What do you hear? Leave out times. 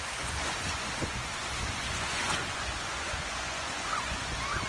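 Small wind-driven lake waves breaking and washing onto a sandy shore in a steady wash, with wind gusting on the microphone.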